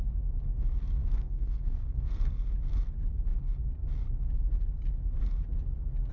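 Cabin noise inside a moving 2009 Honda Accord: a steady low rumble of engine and road, with scattered light clicks and rattles.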